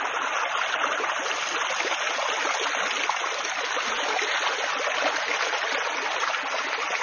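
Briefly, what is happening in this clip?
A steady, even rushing noise like running water, holding at one level throughout.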